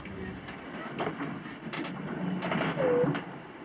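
A person's short murmured hum with a falling pitch about three seconds in, among scattered light knocks and creaks of a sailing yacht's cabin.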